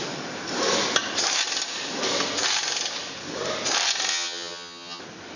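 Hand screwdriver turning screws into a plastic motorcycle rear fender and tail-light bracket. It gives three short rasping scrapes about a second apart, and parts rub and knock in between.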